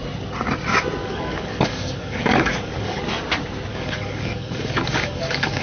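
Rustling, crinkling and scraping of packaging as a keyboard is unwrapped in its cardboard box, with a few sharp crinkles and knocks, the loudest about halfway through.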